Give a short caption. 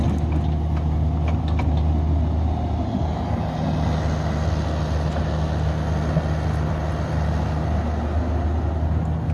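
Diesel engine of a Cat 305.5 mini excavator running steadily under hydraulic load while it digs and grades dirt, with a few sharp knocks from the bucket and linkage.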